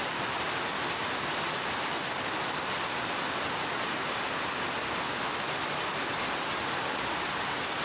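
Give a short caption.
Steady rain falling on a forest path, an even rush with no single drops, thunder or other events standing out.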